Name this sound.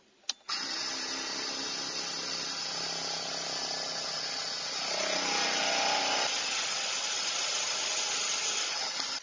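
electric drill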